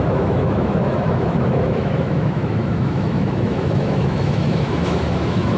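Motorcycle engine running steadily at road speed, a low hum with road and traffic noise over it.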